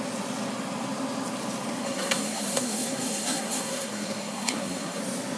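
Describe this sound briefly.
Steady mechanical hum of background machinery, with a few sharp clicks scattered through it.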